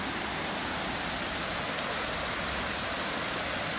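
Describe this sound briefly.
Heavy rain falling steadily, mixed with the rushing of overflow water from a pond pouring down a muddy slope.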